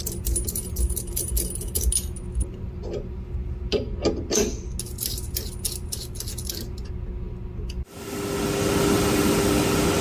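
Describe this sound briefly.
Shoe edge-trimming machine running steadily, its spinning cutter wheel working the sole edge of a leather boot.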